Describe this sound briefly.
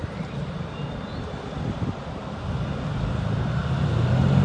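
City street traffic: cars driving past on a multi-lane road.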